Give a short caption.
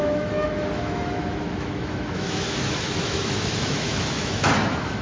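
Chain-driven roller lamination machine running steadily: a continuous mechanical rumble and hiss.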